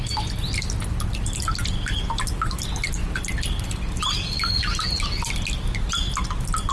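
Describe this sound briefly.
Water dripping and trickling into a shinto shrine's temizuya hand-washing basin: a dense, irregular patter of drops with bright pitched plinks, over a steady low rumble.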